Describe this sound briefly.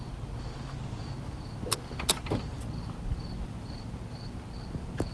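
Seek Thermal Compact XR thermal camera clicking.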